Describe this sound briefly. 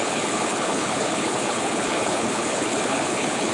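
Goss 4000 web offset printing press running at speed.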